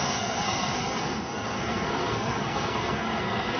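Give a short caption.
Turbofan airliners on landing approach passing close overhead.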